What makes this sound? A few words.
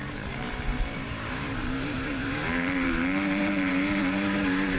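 motorcycle engine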